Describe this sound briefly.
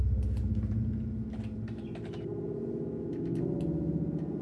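Keyboard typing and mouse clicks over a low background drone.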